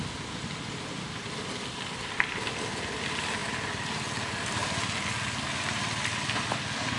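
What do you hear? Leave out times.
Steady background hiss of open-air ambience, with a few short faint clicks.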